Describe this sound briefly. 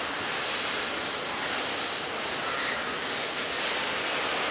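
A double-stack intermodal freight train rolling past, its steel wheels on the rails making a steady rumble and clatter.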